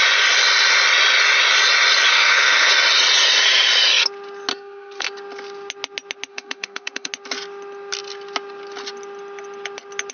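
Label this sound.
blowtorch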